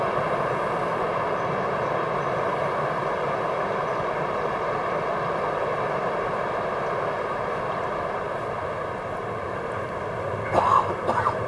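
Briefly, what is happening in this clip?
Steady outdoor course ambience: an even wash of distant noise with no distinct events.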